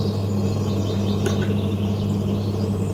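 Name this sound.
bird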